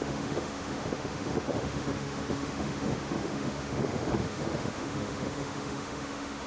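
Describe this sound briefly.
A pontoon boat's motor running under way over a rush of wind and water.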